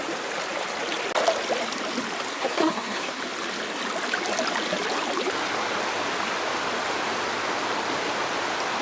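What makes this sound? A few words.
river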